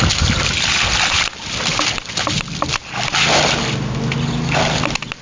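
Horse pawing at a muddy puddle: irregular splashes and hoof strikes in wet sand.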